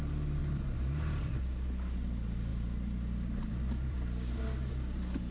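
McLaren 600LT Spyder's twin-turbocharged 3.8-litre V8 running at low revs as the car creeps along, a steady low drone that rises slightly in pitch twice under light throttle.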